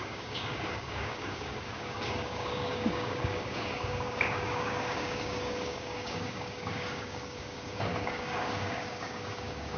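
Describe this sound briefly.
Wooden spatula stirring and scraping chicken pieces through a thick yogurt sauce simmering in a pan, in quiet irregular strokes. A steady faint hum runs underneath.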